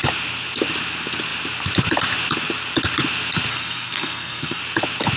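Typing on a computer keyboard: irregular runs of sharp key clicks with short pauses between them.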